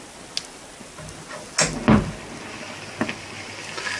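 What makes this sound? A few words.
turntable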